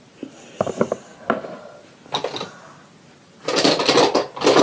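A few light clicks and clinks of nail-polish bottles and caps being handled. From about three and a half seconds in comes a denser, louder rustling clatter of things being rummaged through.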